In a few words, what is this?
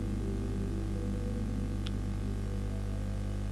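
hum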